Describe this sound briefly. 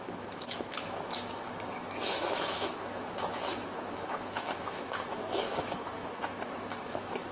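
Close-up eating sounds of a person chewing and slurping instant noodles, with a few sharp clicks of a metal fork against a ceramic plate.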